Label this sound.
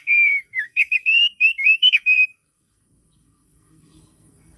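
songbird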